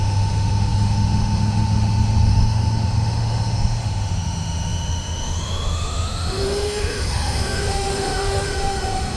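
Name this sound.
RC helicopter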